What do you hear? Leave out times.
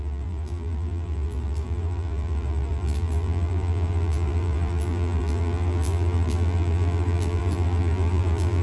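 Diesel-electric locomotive engine running with a deep, steady hum that grows gradually louder.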